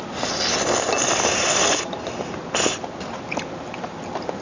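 Close-up eating sounds: chewing and mouth noises over a mouthful of octopus and tripe hotpot, with a longer rushing noise from about a third of a second in to two seconds and a shorter one near three seconds, among small clicks.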